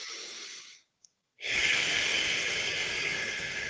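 A man taking a deep breath close to a microphone: an in-breath fading out about a second in, then after a short pause a long, slow out-breath lasting about three seconds.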